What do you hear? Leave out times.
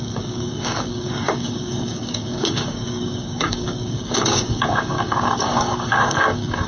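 Artificial flowers and their stems being handled and layered into an arrangement.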